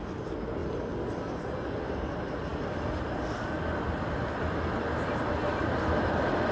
Sound effects > Vehicles
Tram's sound 1
Urban Tram Stop - Wet Evening - Sammonaukio Description: Tram arrival and departure sequences including door chimes and wheel squeal. Wet city acoustics with light rain and passing cars. Recorded at Sammonaukio (19:00-20:00) using iPhone 15 Pro onboard mics. No post-processing applied.
city, field-recording, tram